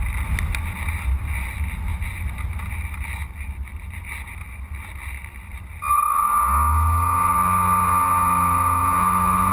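Airflow rushing over the microphone of a Carl Goldberg Electra RC sailplane while it glides. About two-thirds of the way through, its electric motor starts with a sudden steady high whine and spins up, then runs steadily and loudly.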